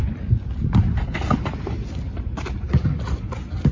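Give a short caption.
A basketball bouncing on an asphalt court as it is dribbled, with players' running footsteps: a string of irregular thuds.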